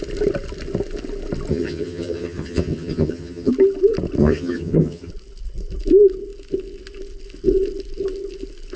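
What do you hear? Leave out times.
Muffled underwater noise picked up by a submerged camera.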